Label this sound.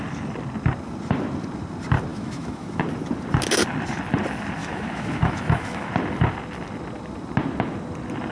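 fireworks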